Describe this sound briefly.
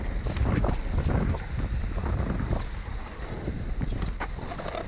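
Wind buffeting the microphone of a camera riding on an enduro mountain bike descending a dusty dirt trail, with tyres crunching over the dirt and the bike rattling and knocking over bumps.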